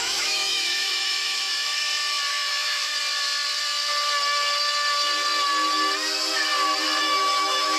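Electric plunge router motor spinning up with a rising whine, then running at a steady high pitch as it is pushed along the guide rail to cut a groove in chipboard. A little past halfway the pitch dips briefly as the bit takes load.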